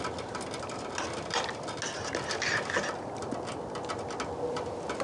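A spoon adding creme fraiche to a pot of simmering soup and stirring it in: a few light clicks and scrapes of the utensil against the pot over a steady soft hiss.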